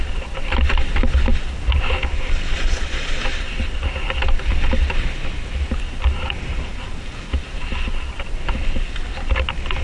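Skis scraping and hissing through chopped-up snow on a steep descent, with irregular sharp knocks as the skis and poles hit clumps of snow, and a low wind rumble on the camera's microphone.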